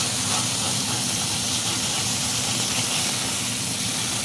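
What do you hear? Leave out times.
Bacon sizzling steadily on a hot cast iron griddle, with a few clicks of metal tongs as the strips are moved.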